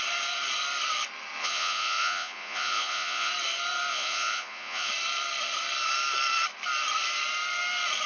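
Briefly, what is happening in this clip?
Benchtop drill press driving a metal-cutting hole saw through a sheet-steel door: a steady scraping cut with a wavering, squealing whine.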